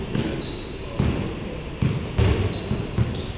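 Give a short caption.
Basketball bouncing on a hard court during a game, a string of knocks, with short high-pitched sneaker squeaks from players cutting on the floor.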